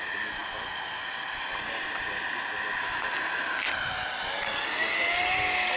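Vasafan 90 electric ducted fan of an RC jet, driven by a Typhoon 700-68 motor, whining in flight as a steady high tone with overtones. About five seconds in, the whine rises in pitch and grows louder as the jet comes closer, then eases back down. A couple of brief clicks are heard near the middle.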